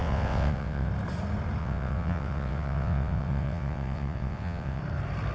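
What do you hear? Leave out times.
Diesel engine of a Volvo wheel loader with a rotary sweeper attachment running steadily as it drives and sweeps.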